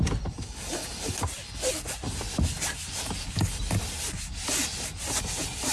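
Bamboo fibre scrub pad, damp with all-purpose cleaner, rubbing back and forth over a plastic car door panel in quick, irregular scrubbing strokes. A sharper knock comes about two and a half seconds in.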